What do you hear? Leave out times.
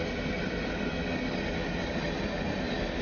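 Freight train cars rolling past: a steady, loud noise of steel wheels running on the rails.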